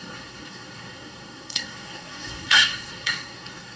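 Close-up mouth sounds of a person eating spaghetti: quiet chewing, then from about halfway a few short, sharp, wet smacks, the loudest a little past the middle.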